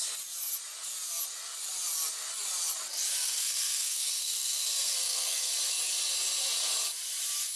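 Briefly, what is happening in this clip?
A few metal clanks of steel square tubing handled on a steel welding table.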